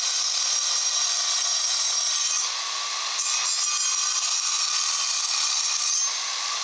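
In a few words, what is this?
angle grinder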